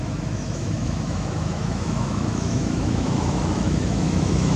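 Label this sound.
background noise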